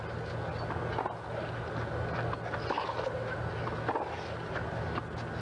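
Tennis ball struck back and forth in a baseline rally: five sharp racquet hits, one about every second and a half, over a steady low hum.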